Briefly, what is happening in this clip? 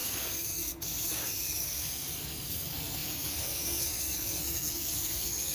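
Air paint spray gun hissing steadily as it lays down the first coat of basecoat colour.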